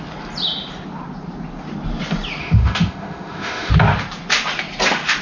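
A sharp knock of something set down on the workbench, followed by a quick run of short scraping strokes as the strip is worked by hand. A bird chirps briefly twice before.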